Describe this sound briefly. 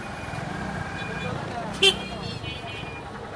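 Busy street traffic heard from a slow-moving motorbike: a steady low engine rumble under the chatter of a crowd.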